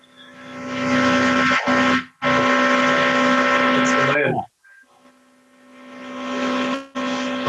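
Steady electrical hum or buzz picked up by an open microphone on a video call: stray noise from an unidentified participant. It fades in over about two seconds, drops out briefly a few times, and comes back each time.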